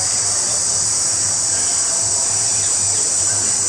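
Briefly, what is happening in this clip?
Insect chorus in a tropical forest: a dense, high, continuous buzzing trill that fades and swells again a few times, with scattered faint short chirps over it and a low steady hum underneath.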